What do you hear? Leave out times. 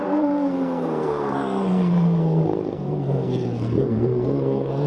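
Porsche 911 SC rally car's air-cooled flat-six engine revving hard. Its note climbs and falls again and again.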